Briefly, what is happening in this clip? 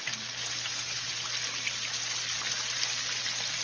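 Floured chicken tenders deep-frying in hot oil in a stainless skillet: a steady sizzle dense with fine crackles, growing gradually louder as the frying picks up.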